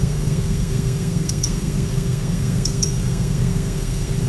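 Two quick pairs of sharp clicks at a computer, about a second and a half apart, over a steady low hum.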